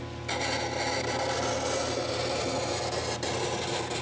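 Felt-tip marker pen rubbing steadily across paper, starting about half a second in, as a printed timetable entry is struck through.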